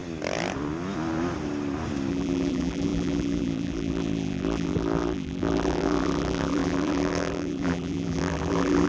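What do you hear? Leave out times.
Dirt bike engine revving up and backing off over and over as it is ridden around a motocross track, the pitch climbing through each straight and dropping into the turns.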